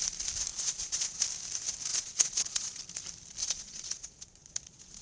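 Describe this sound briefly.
Dry twigs and dead leaves crackling and rustling as Jack Russell terriers push and nose through a brush pile.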